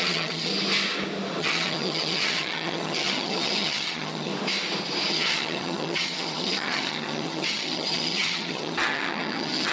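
Loud machinery noise: a steady low hum with a hissing pulse repeating about every three-quarters of a second.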